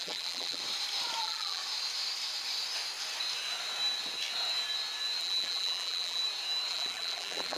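Battery-powered Rail King toy train running around its plastic track: a steady high-pitched motor whine, becoming a clearer single tone about halfway through, with small clicks and rattles from the wheels on the track.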